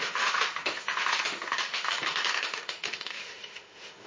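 Aerosol spray paint can being shaken, its mixing ball rattling in quick, irregular clicks that thin out near the end.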